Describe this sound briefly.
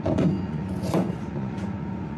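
Chef's knife cutting a carrot on a cutting board: four separate knocks of the blade hitting the board, over a steady low hum.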